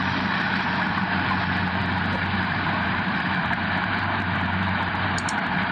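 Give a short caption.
Compact tracked corn combine harvester running steadily as it cuts and threshes standing corn: a constant engine and machinery noise with a low, even hum.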